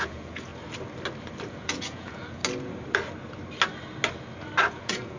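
Metal ladle clinking and scraping against an aluminium wok while pork, potato and carrot chunks in a tomato-paste sauce are stirred: irregular sharp clicks, about two a second.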